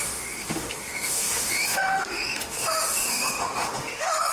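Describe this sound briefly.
Canada goose goslings peeping without a break, thin high wavering cheeps, with adult Canada geese giving about four short honks over them.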